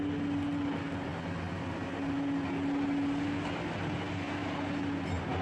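Caterpillar 336D hydraulic excavator running close by: a steady diesel engine drone under a high hydraulic whine. The whine shifts slightly in pitch and breaks off a few times as the boom and bucket move.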